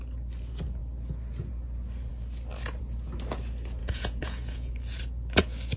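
Pokémon trading cards being handled in the hand, sliding over one another with faint soft rustles and small clicks, and a sharper click about five and a half seconds in, over a steady low hum.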